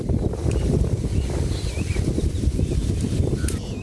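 Low, gusting rumble of wind buffeting the microphone, with a few faint bird chirps.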